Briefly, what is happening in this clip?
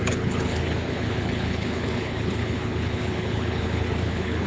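Steady low hum of workshop background noise.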